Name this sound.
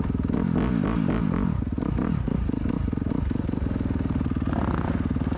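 dirt bike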